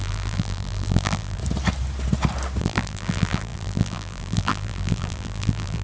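Hoofbeats of a grey horse cantering on sand arena footing: a quick, uneven run of soft thuds.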